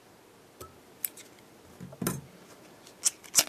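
A few short, sharp snips and clicks of fly-tying scissors trimming the tying thread at the hook, with a lighter struck near the end; the last two clicks are the loudest.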